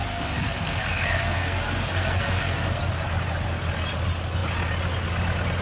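Diesel tractor engine running steadily under load as it hauls a heavily loaded trolley, a constant low drone.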